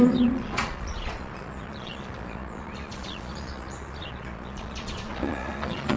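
Outdoor ambience: birds chirping over a steady background hum, with a few soft knocks about five and a half seconds in.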